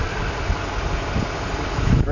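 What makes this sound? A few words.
truck engine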